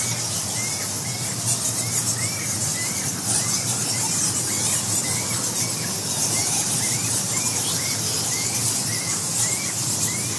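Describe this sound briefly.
A large bat colony roosting in a cave squeaks and chatters constantly in dense, high-pitched squeals.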